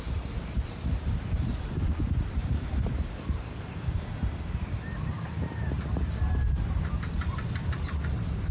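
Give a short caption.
Evening outdoor ambience.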